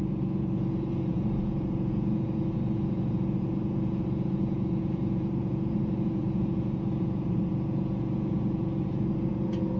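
Steady mechanical hum of neonatal intensive-care equipment, such as the high-flow oxygen unit or the warmer's fan, with several fixed tones and no change in pitch; a faint click about nine and a half seconds in.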